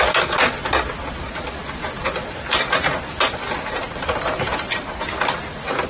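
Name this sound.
plastic toy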